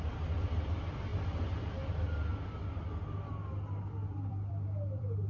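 Miele W1 front-loading washing machine in its wash phase, the drum turning the wet laundry over a steady low hum. From about two seconds in, the drum motor's whine falls steadily in pitch as the drum slows.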